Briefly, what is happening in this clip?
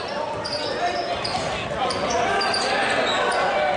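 A basketball being dribbled on a hardwood gym floor amid indistinct voices of players and spectators, all echoing in a large hall.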